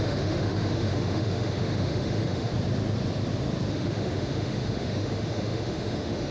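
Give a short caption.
Steady rushing noise of a waterfall pouring onto rock.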